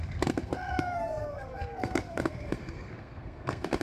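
Aerial fireworks shells bursting: clusters of sharp bangs and crackles, with a long tone falling steadily in pitch through the middle.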